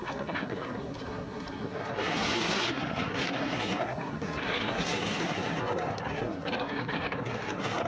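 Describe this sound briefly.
Wind buffeting the microphone of an open-topped velomobile at about 14 mph over steady tyre and road rumble, with a faint wavering whine that comes and goes.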